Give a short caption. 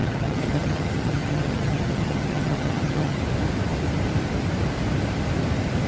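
Waterfall: water falling and rushing in a steady, even hiss.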